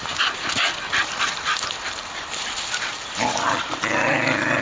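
Two dogs playing: sharp crunching steps on a forest floor of pine needles and cones in the first couple of seconds, then a rough, steady growl that starts about three and a half seconds in and runs on.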